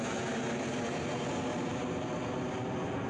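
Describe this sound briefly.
British Airways twin-engine jet airliner passing overhead, its jet engines making a loud, steady noise.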